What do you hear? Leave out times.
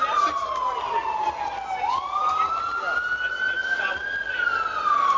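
An emergency vehicle siren on a slow wail.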